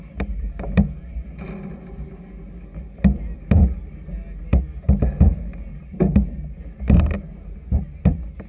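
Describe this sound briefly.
Choppy harbour waves slapping against the hull of a moored floating clubhouse over a steady low rumble.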